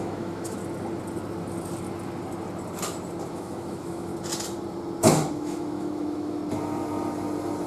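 Retro ramen vending machine running steadily while it prepares a bowl partway through its cooking countdown, with a few light clicks and one louder knock about four and a half seconds in.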